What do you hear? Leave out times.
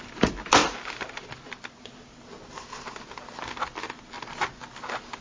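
Fabric and foam of a motorcycle helmet's cheek pad and liner rustling and crinkling as they are pressed into the shell.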